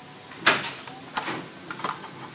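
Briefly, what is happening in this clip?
Carded Hot Wheels diecast cars in plastic blister packs being handled and set down on a wooden table.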